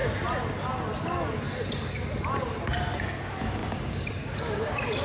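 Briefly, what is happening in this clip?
Game sounds of a basketball court in a gym: a basketball bouncing on the hardwood floor.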